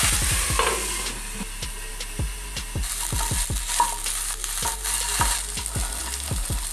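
Vegetables being stir-fried in a wok: a steady sizzle, with a spatula knocking and scraping against the pan many times at an uneven pace.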